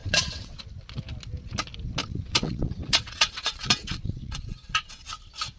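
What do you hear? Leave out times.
Irregular sharp clicks and knocks over a low rumble, as a metal rod works at the sand-sealed mould of a thermit rail weld.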